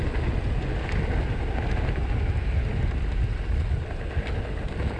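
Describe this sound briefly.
Wind buffeting an action camera's microphone as a mountain bike rolls over a rough trail, with a constant rumble and many small knocks and rattles from the bike.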